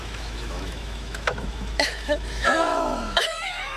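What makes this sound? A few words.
car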